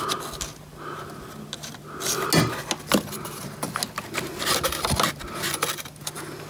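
Light handling noises of hands and tools working on parts under a car: scattered small clicks and scrapes, with one sharp click about two seconds in, over a faint steady low hum.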